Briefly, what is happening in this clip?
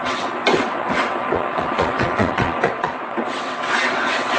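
A spatula stirring and scraping a flour-and-bacon-grease roux around a skillet: continuous rasping strokes with frequent light knocks against the pan.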